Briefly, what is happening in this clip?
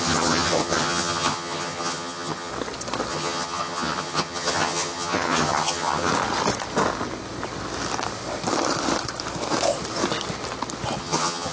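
Footsteps crunching and scuffing on the ground, with clothing rustle, in an uneven walking rhythm.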